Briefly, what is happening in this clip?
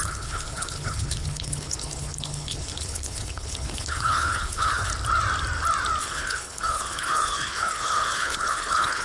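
Birds calling in runs of short, repeated calls, several times over, above the faint patter and drip of rain.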